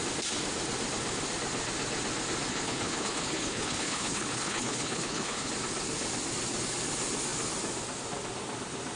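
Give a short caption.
Grain-handling machinery running steadily, loading soybeans out of a bin.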